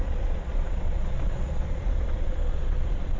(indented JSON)
{
  "title": "Market square, Grudziądz, Poland - (837b BI) Soundwalk on a market",
  "date": "2021-09-27 19:57:00",
  "description": "An evening soundwalk around a mostly empty market square.\nRecorded with Sennheiser Ambeo binaural headset on an Iphone.",
  "latitude": "53.49",
  "longitude": "18.75",
  "altitude": "37",
  "timezone": "Europe/Warsaw"
}